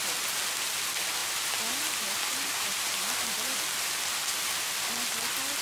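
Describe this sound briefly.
Steady rain, an even hiss with no breaks, with a faint voice murmuring quietly beneath it.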